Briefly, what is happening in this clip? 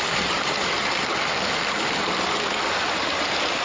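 Hornby OO gauge model steam locomotive and its coaches running along the layout's track, the wheels clicking over the rails.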